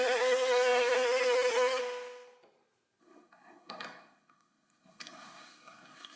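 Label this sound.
router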